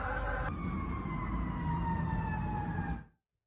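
Emergency vehicle siren wailing over a low rumbling background: the pitch rises, then falls slowly in one long wind-down. It cuts off abruptly about three seconds in.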